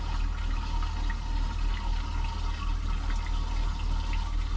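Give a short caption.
Steady rush of running water, unbroken throughout.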